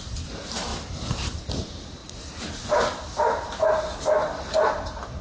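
Five short animal calls in quick succession, about two a second, starting a little past halfway.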